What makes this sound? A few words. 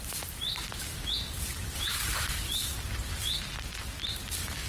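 bird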